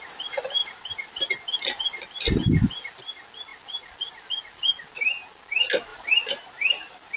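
A songbird calling a long series of short, quickly repeated chirping notes, slower and stronger in the second half, picked up faintly by a bird-feeder camera's microphone. Sharp clicks sound on the feeder, and a low thump about two and a half seconds in is the loudest moment.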